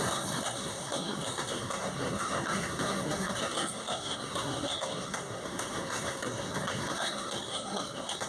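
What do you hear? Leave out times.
Freight cars (covered hoppers and tank cars) rolling past close by: steel wheels on the rails making a steady running noise, with many short clicks and knocks throughout.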